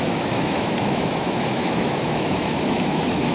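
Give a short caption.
White water of a rocky creek rushing over cascades and small falls.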